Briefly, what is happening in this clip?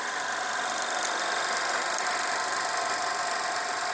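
Eiki 16mm sound projector: three quick clicks of its controls.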